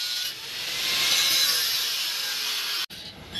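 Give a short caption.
Angle grinder with a cut-off disc grinding steadily through a steel circular saw blade.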